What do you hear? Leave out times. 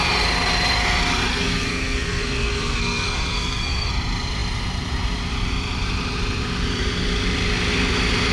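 Radio-controlled scale MD520 helicopter in flight, its Aerosound module playing a simulated turbine whine over the rotor noise. The pitch rises and falls as it passes back and forth.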